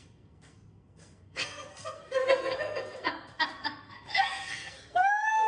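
Men laughing, breaking out about one and a half seconds in, with a drawn-out high-pitched voiced cry near the end.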